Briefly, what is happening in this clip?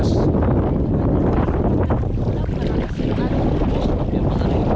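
Wind buffeting the camera microphone in a steady low rumble, over water sloshing in the shallows as people wade.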